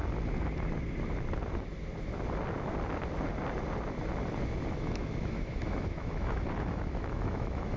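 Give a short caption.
Wind buffeting a helmet-mounted camera's microphone on a moving motorcycle, with the Kawasaki Ninja 250's parallel-twin engine running steadily beneath it.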